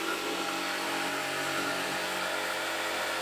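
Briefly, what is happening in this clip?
A few knocks and clicks as a board is laid down.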